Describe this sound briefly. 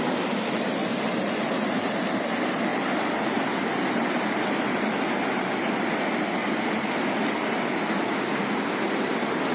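River rapids: white water rushing and churning over rocks, a steady, unbroken roar of water.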